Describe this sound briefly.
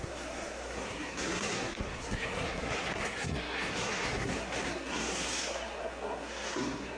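Ice hockey arena during a stoppage in play: faint distant voices over a noisy rink background, with scattered short knocks and clatter.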